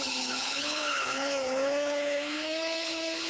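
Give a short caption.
Suzuki GSX-R 600 sportbike's inline-four engine held at high revs, rising and falling, while its rear tyre spins and squeals through a circling burnout.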